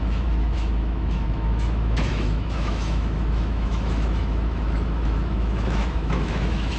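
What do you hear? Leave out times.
Hitachi ZX210-6HSD demolition excavator's diesel engine running steadily under load, with irregular cracks, knocks and clatter as its demolition tool breaks concrete and rubble falls.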